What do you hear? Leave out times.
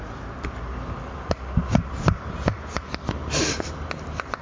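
Silicone pop-it fidget toy pressed close to a microphone.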